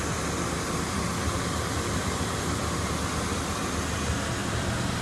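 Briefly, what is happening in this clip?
Steady, unbroken hiss of water escaping from a broken tank water heater, running at the same level throughout.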